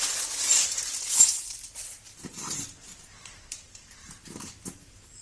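A plastic bag of small metal nuts and fittings being crinkled open and shaken, with sharp clicks of the parts knocking together. About two seconds in and again about two seconds later come two short, low sounds with some pitch to them.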